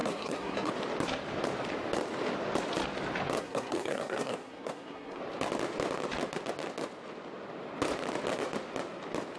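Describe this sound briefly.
Fireworks display.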